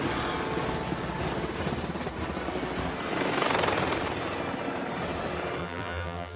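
Helicopter rotor and engine noise mixed with the running of military vehicles and cars: a continuous loud, dense din with no break.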